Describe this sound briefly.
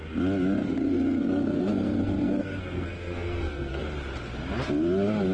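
Husqvarna TE300i two-stroke dirt bike engine revving up and down as it is ridden hard off-road.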